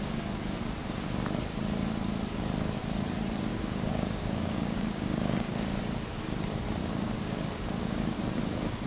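A calico cat purring faintly and steadily, the purr swelling and easing with each breath, as she suckles her own tail.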